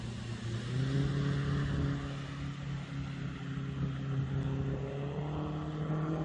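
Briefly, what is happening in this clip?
Mercury F150 four-stroke outboard driving a water-jet nozzle on a hard-hulled boat at high speed. Its steady engine note drops in pitch as the boat passes close, holds.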